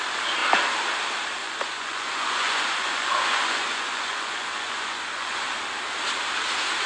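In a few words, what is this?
noise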